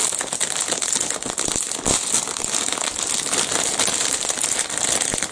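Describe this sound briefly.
Clear plastic kit bag crinkling and crackling as a plastic model-kit sprue is handled and drawn out of it. Sharp little clicks run throughout.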